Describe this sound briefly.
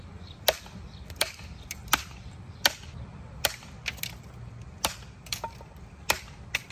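A machete hand-forged from leaf spring chopping through a green stalk stood on a wooden block.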